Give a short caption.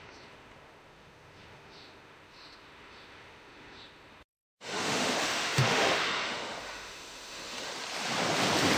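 Sea waves breaking on a pebble beach.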